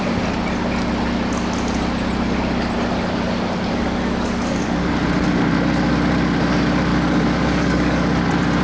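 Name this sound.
outboard motor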